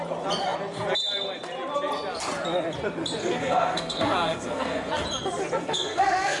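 Basketball bouncing on a hardwood gym floor during play, several sharp bounces ringing in the large hall, over steady talk from spectators.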